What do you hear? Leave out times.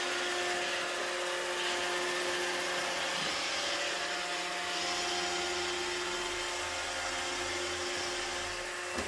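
iRobot Roomba 650 robotic vacuum running, a steady whirr of its vacuum and brush motors with a hum.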